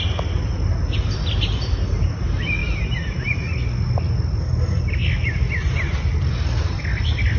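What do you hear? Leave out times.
Wild birds chirping and singing, short calls scattered throughout, over a steady low rumble.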